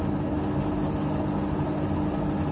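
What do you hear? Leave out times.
Bosch Serie 6 WAT28490NL front-loading washing machine spinning its drum at high speed on a 1400 rpm spin-only cycle: a steady motor hum that holds one even pitch.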